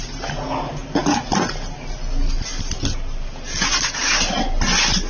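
A glass jar packed with salted lemons being picked up and handled, giving a series of short scrapes and light clinks of glass and shifting contents.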